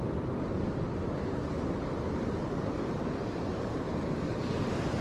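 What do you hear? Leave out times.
Ocean surf breaking and washing through the shallows.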